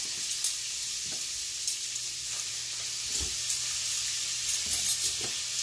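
Stainless steel spoons and forks being unpacked and handled: scattered sharp clicks of metal and packaging over a steady hiss.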